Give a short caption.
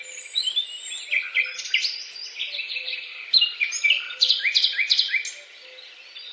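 Recorded forest birdsong played through the speaker of an ANFURIG HFD-600 white noise machine: many birds chirping and singing.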